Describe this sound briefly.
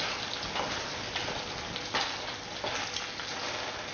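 Chickpea curry in tomato sauce sizzling in a stainless steel pot, with a wooden spatula stirring and scraping through it in short strokes.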